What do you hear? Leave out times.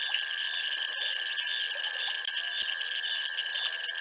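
Steady, high-pitched night chorus of insects, several layered shrill tones going on without a break.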